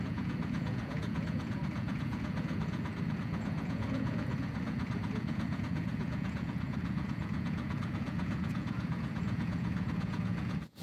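Miniature reproduction Case steam engine running steadily while it throws sparks from its stack. The sound drops out for an instant near the end.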